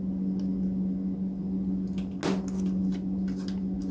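Hobby knife blade cutting small printed nylon A-arms off their parts tree. There are a few faint clicks and one sharp snap about two seconds in as a part comes free, over a steady low hum.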